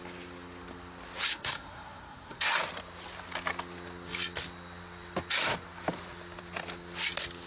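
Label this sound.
concrete tamping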